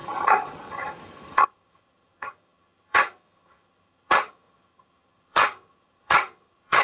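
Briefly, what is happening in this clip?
Small hammer tapping a part into place on a new Yamaha Grizzly 660 exhaust muffler.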